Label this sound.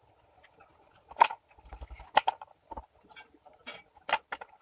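pencil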